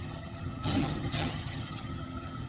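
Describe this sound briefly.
Garbage truck working along the street.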